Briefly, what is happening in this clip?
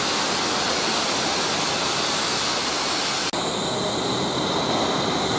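Wuppertal Schwebebahn suspension-railway cars running along the overhead steel track.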